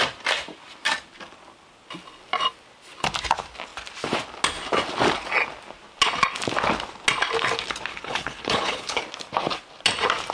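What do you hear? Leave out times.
Steel shovel digging and scraping into stony, sandy soil, with gravel and small stones crunching and clinking in quick repeated strokes.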